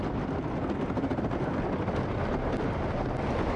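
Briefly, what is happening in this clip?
Steady, loud rushing noise from a camera riding a roller coaster: wind on the microphone mixed with the rumble of the moving ride.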